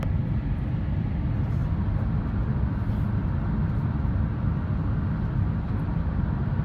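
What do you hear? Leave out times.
Steady low cabin rumble inside an Airbus A350-900 on approach, heard from a window seat by the wing: airflow and its Rolls-Royce Trent XWB engines. A few faint clicks sound here and there.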